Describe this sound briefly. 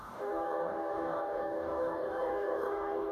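CSX locomotive's multi-tone air horn sounding for a grade crossing: a chord of several tones blown long, long, short, long.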